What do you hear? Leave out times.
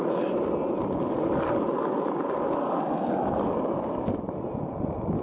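Skateboard wheels rolling over rough asphalt: a steady grinding rumble.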